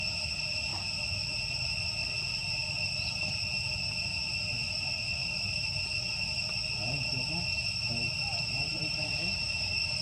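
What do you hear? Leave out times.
Steady, high-pitched drone of insects, unbroken throughout, over a low rumble, with two short clicks.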